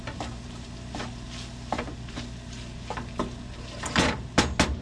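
Slotted wooden spatula stirring and scraping ground beef, diced porcini mushrooms and onion around a frying pan, with a light sizzle from the frying food. The strokes come about twice a second, and a few louder scrapes come near the end.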